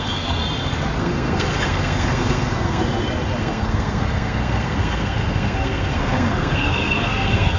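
Steady low rumble of road traffic, with faint voices in the background.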